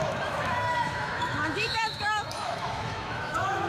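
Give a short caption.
Basketball shoes squeaking on a hardwood gym court as players run and cut, in quick clusters of short high chirps, with voices in the background.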